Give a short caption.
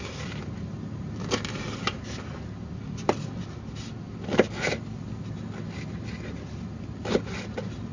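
A small kitchen knife chopping a red bell pepper on a paper plate.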